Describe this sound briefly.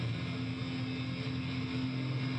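Electric guitar played loud through an amplifier, a thick, noisy drone of held low notes with no clear rhythm.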